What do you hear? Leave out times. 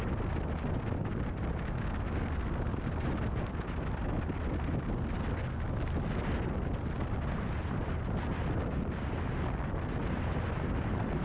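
Loud, steady wind noise on the camera microphone of a motorcycle riding at road speed, with the motorcycle's running sound underneath.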